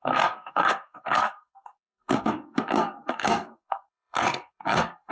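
A rubber balloon filled with fluffy slime being squeezed in the hands: a string of short squelching, crackling squeezes, about a dozen, in small clusters.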